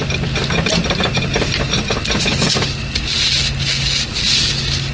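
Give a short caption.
Paper crackling and rustling as a scroll is unrolled and handled.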